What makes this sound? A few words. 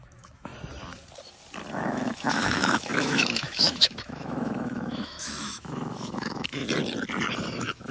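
dog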